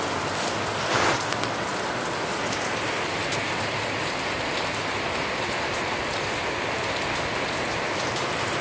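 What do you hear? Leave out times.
Moderate rain falling steadily, a constant even hiss of rain on roofs and surfaces.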